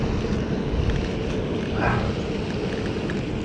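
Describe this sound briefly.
Steady wind rumble buffeting the microphone.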